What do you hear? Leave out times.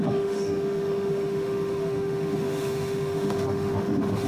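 Automated electric pod car running along its guideway, heard from inside the cabin: a steady whine at one pitch over a low rumble, with a few light clicks.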